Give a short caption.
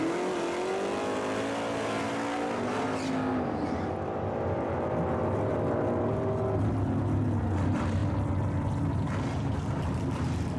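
Drag-racing cars' engines rumbling at idle.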